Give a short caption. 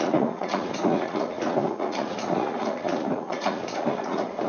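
Vintage single-cylinder stationary engine with twin flywheels running, giving a steady, dense mechanical clatter of clicks and knocks from its valve gear and linkage.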